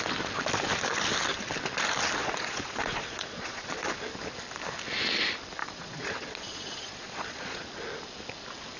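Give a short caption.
Footsteps pushing through dense forest undergrowth, with irregular cracks of twigs and dry sticks snapping and leaf litter crunching underfoot.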